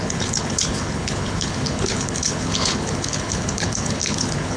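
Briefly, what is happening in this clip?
Pomeranian licking and nibbling at its own paw: faint, irregular wet clicks and smacks.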